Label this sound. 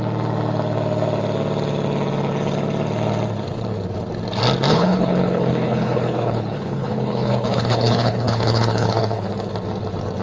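car engine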